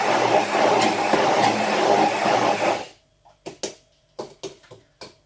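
Hand-held immersion blender running steadily in a tall beaker, puréeing orange segments and zest into a pie filling. The motor cuts off suddenly a little over halfway through, followed by several short light knocks and taps.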